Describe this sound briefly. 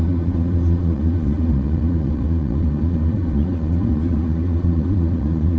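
Steady low rumble inside the cabin of a Boeing 737-800, its CFM56 jet engines running at low power.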